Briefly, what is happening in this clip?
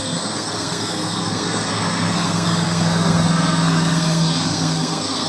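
Steady chorus of insects in the grass on a summer evening.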